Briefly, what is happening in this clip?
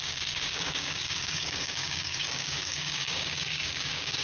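Small masala-coated whole fish shallow-frying in oil in a flat pan: a steady sizzle with a scatter of small crackles.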